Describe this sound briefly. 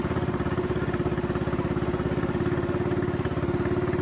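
The engine of a narrow wooden river boat running steadily under way, a fast, even putter at a constant pitch.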